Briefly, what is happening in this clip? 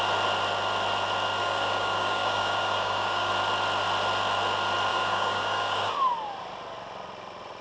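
ER90 valveless pulse jet with its conic ring (flame holder) removed, running with a loud, steady low buzz. The owner says it runs that bad without the ring.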